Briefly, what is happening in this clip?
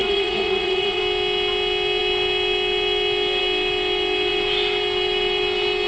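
Steady electrical hum made of several fixed tones, the strongest one low, unchanging in pitch and level, inside a car's cabin.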